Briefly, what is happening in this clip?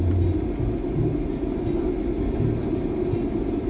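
Steady rumbling airliner cabin noise from the engines and air systems.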